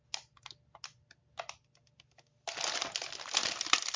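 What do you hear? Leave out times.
Plastic cookie packaging crinkling in several bursts of rustling as it is handled and turned over, with scattered small crackles between.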